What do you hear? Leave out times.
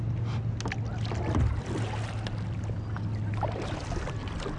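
Knocks, clicks and small splashes of paddling and tackle handling in a kayak.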